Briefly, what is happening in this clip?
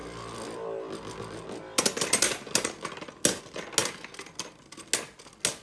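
Beyblade Burst spinning tops whirring and rattling on a plastic stadium floor, clashing with rapid clacking hits.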